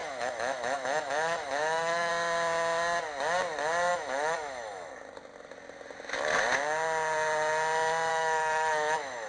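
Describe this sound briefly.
Stihl 066 chainsaw revving hard several times, its pitch climbing and falling with each rev, dropping back to lower, rougher running in between.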